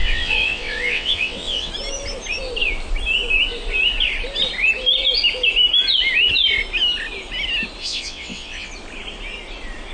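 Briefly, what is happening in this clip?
A chorus of many small birds chirping and twittering in dense runs of short, rapid high notes.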